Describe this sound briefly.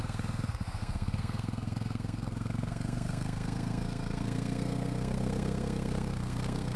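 KTM 450 single-cylinder four-stroke engine close to the exhaust, ticking over with an even, pulsing beat.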